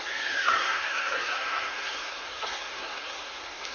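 A drawn-out vocal cry that falls in pitch during the first second and a half, over the steady murmur of a large indoor crowd, with a couple of faint knocks.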